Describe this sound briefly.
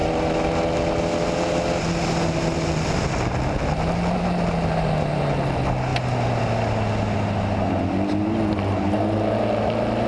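Formula Vee racing car's air-cooled Volkswagen flat-four engine heard onboard, pulling through the gears: the engine note climbs, drops at each gear change and falls away when lifting for corners, over a steady rush of wind and wet-track spray.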